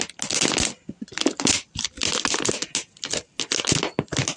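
Thin plastic water bottle crinkling and crackling in repeated irregular bursts as it is squeezed to push thick shaken coffee foam out into a glass.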